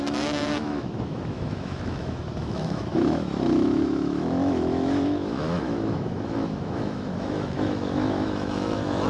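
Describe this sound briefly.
Motocross bike engine heard from a camera mounted on the bike, revving hard and dropping back again and again as the rider accelerates, shifts and backs off around the dirt track.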